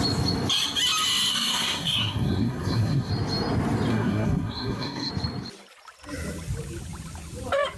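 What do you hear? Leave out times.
Roosters crowing, one clip after another.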